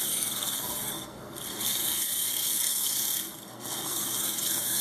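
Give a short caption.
LEGO Mindstorms EV3 car's electric motors and gear train whining as it drives, the pitch gliding slowly as the motor speed changes.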